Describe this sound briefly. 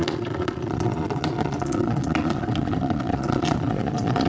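Engine coolant draining from an opened radiator drain tap and splashing into a container below.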